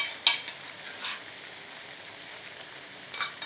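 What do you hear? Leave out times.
Onion, tomato and pounded red chilli frying in oil in a metal wok with a steady sizzle, while a slotted metal spatula stirs with repeated scraping and clicking strokes against the pan.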